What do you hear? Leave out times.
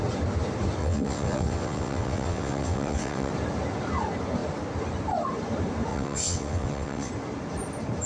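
Buenos Aires Subte Line E train heard from inside the car while it runs through the tunnel: a loud, steady rumble of wheels on rail.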